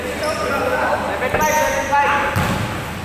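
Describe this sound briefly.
Basketball bouncing on a hardwood court in a large gym hall, with players' voices calling out.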